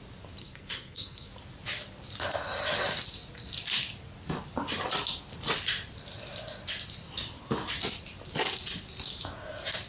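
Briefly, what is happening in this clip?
Fingers mixing rice with runny lentil dal on a steel plate: soft, irregular wet squelches and small clicks.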